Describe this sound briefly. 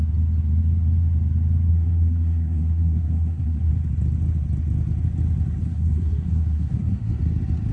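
1966 Corvette's 396 big-block V8 idling steadily.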